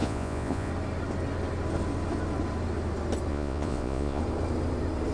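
Narrow-gauge diesel locomotive's engine idling with a steady low rumble. There is one short click about three seconds in.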